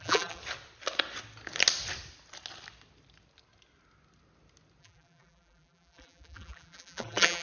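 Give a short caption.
Hands pressing and kneading glossy slime mixed with foam beads: sticky squelches and sharp clicking pops, in three bouts with quiet spells between.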